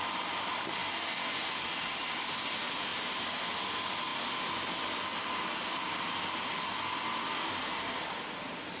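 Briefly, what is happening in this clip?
3D dry powder blender machine running: steady mechanical noise from its motor and drive.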